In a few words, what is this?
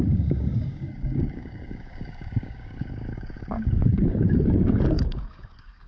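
diver bubbles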